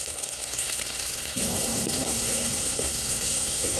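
Small onions, garlic, dried red chillies and ginger-garlic paste frying in sesame oil in a clay pot: a steady sizzle as the paste is sautéed to cook off its raw smell. A single sharp tick comes about two seconds in.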